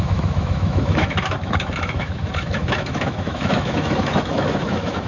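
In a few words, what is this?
dump truck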